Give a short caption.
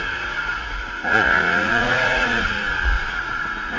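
Enduro dirt bike engine revving up and down repeatedly under throttle while climbing through rough ground, with steady wind and brush noise.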